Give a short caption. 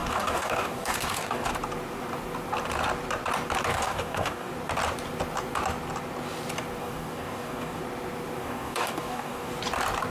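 Typing on a computer keyboard in several short bursts of key clicks with pauses between them, over a faint steady hum.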